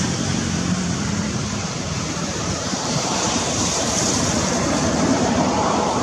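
Steady rushing noise of passing motor traffic, with an engine's low hum fading out at the start.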